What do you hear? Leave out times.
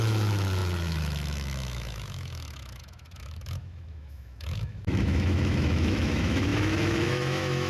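Pulling tractor engine at full power.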